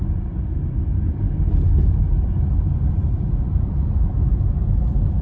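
Steady low rumble of a car driving along a road: engine and tyre noise heard from inside the cabin.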